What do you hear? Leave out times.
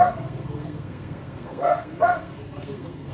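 A dog barking: six short barks at uneven intervals over a steady low hum.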